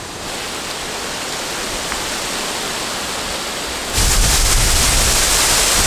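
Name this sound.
wind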